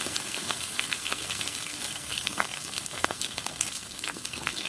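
Steaks sizzling on a grill grate over hardwood coals, a steady hiss with scattered pops and crackles, as the seared steaks finish over indirect heat.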